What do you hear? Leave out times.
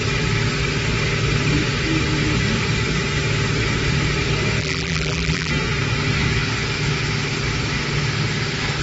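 Car engine idling, a steady low hum with no change in speed.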